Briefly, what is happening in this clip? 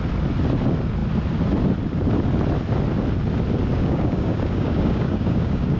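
Wind rushing over the microphone of a camera on a moving car, with steady low road and tyre rumble.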